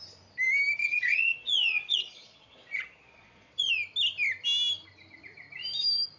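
Oriental magpie-robin singing: loud, clear whistled phrases of quick sliding notes, with a short break near the middle and a fast rattling trill about five seconds in.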